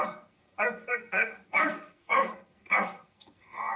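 A man shouting "Arse!" over and over in short, bark-like bursts, about seven in quick succession.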